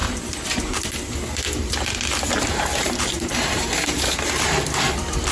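Disposable aluminium foil pan crinkling as it is handled with a towel and slid onto a wire oven rack, with scattered light clicks and scrapes.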